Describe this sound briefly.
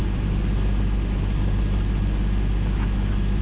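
Small boat's inboard diesel engine, run on biodiesel, motoring steadily under way.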